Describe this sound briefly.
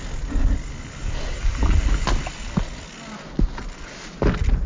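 Mountain bike rolling over a dirt trail: steady tyre and trail noise with irregular knocks and rattles from the bike over bumps.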